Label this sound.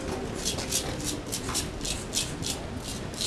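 footsteps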